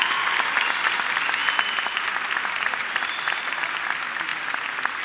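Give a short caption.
Audience applauding, dense clapping that slowly dies down.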